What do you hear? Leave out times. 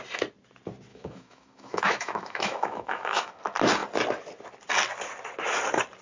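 Folding pocket knife cutting through the packing tape and cardboard of a small parcel.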